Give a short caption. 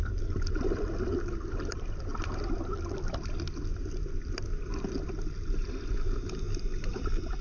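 Underwater sound picked up by an action camera's microphone: a steady, muffled low rumble of water with many scattered sharp clicks and crackles.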